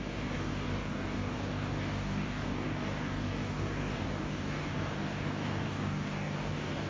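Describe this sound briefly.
Industrial air blower running steadily, a loud rush of air with a low hum, forcing air through a duct into the bottom of a sintering bed.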